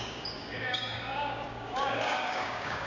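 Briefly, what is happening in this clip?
A basketball bouncing on a gym floor during play, amid players' indistinct shouts and calls, all echoing in a large gymnasium.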